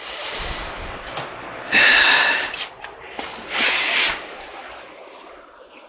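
A few breathy exhales or sighs close to the microphone, the loudest about one and a half seconds in and another about three and a half seconds in.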